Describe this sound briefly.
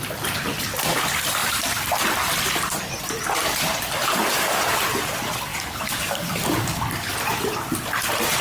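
Shallow pool water trickling and splashing as a crowd of young crocodiles shifts about in it.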